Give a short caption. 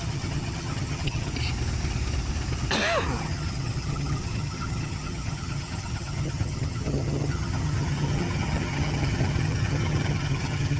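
Diesel locomotive engines running at a steady idle: a continuous low rumble.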